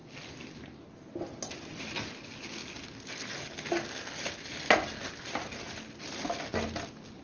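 Knife blade scraping the outer layer and hair off pieces of cow skin, a run of rough rasping strokes with a few sharp knocks of the blade, the loudest about four and a half seconds in.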